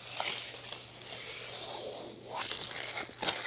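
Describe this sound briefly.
Paper transfer mask being peeled off a dry-applied vinyl hood graphic in several long ripping pulls with short pauses between them, ending in a run of quick crackles.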